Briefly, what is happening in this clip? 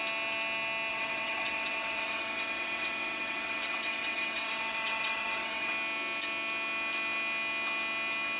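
Small battery fan motor of an air-cushion hover soccer-ball toy running with a steady whirring hum.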